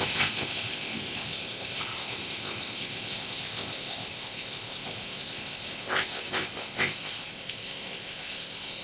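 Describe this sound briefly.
Kitchen faucet running a steady stream into a stainless steel sink, a bright, even hiss.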